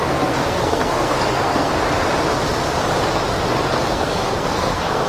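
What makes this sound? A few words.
grain pouring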